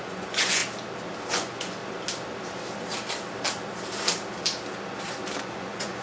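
About a dozen short, irregular scrapes and rustles of hand work at a workbench, the first, about half a second in, the loudest, over a steady low hum.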